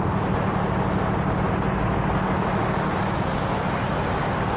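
Steady road traffic: cars turning and passing through an intersection, a low, even rumble of engines and tyres.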